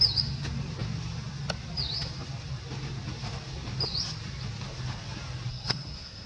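Three short, high-pitched animal chirps about two seconds apart, each dipping and then rising in pitch, over a faint steady low hum.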